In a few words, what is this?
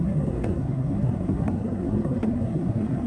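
rumble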